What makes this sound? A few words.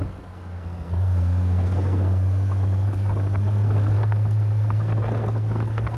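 jeep engine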